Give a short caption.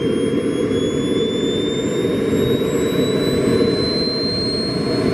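Model jet turbine (210 size) in a delta-wing RC jet spooling up on the ground. A high whine climbs slowly and steadily in pitch over a broad rush of exhaust, typical of the turbine's start-up run.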